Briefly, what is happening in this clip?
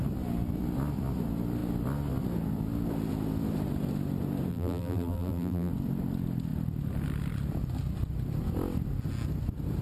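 Yamaha YZ250FX's single-cylinder four-stroke engine running hard as the bike is ridden, its pitch climbing and dropping again and again with throttle and gear changes.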